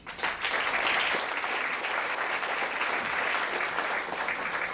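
Audience applauding, starting a moment in and cutting off suddenly near the end.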